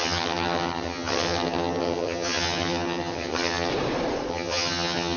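A 3-ton open-die forging hammer, converted to an electro-hydraulic power head, striking repeatedly: five blows about 1.2 seconds apart, over a steady machine din.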